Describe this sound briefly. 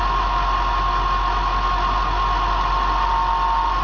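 Flatbed tow truck running at a steady speed while its winch drive pulls a wrecked SUV up onto the bed, with a steady high whine over the engine.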